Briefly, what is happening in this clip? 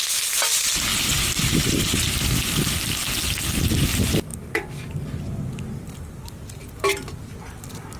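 Shark fish pieces sizzling loudly as they fry in hot oil.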